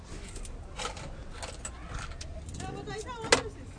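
Small clicks and jingling rattles from moving about in a truck cab, with a sharper click about three and a half seconds in, over a steady low hum.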